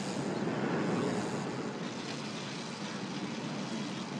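Steady roar of city traffic, swelling a little about a second in.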